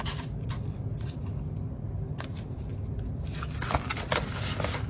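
Banknotes and a plastic zipper pouch being handled, rustling and crinkling in short spells that come more often after about two seconds, over a steady low hum.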